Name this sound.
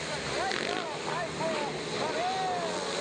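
motorcycle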